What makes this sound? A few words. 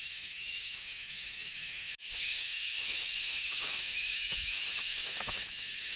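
insects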